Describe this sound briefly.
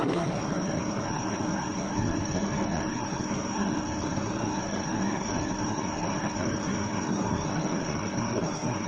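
Steady high-pitched drone of insects (crickets or katydids) in the riverside trees, with a few soft water swishes from the kayak now and then.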